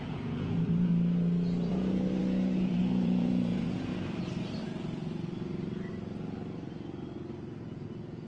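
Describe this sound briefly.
A motorcycle passing on the road.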